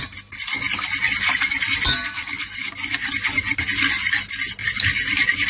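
A fork whisking raw eggs in a bowl: the metal tines scrape and tap against the bowl in quick, even strokes, with one sharper knock about one and a half seconds in.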